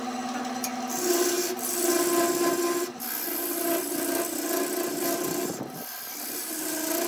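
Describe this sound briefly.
Turning tool cutting into a spinning segmented wood vase on a wood lathe: a steady rasping scrape of the cut, with short breaks.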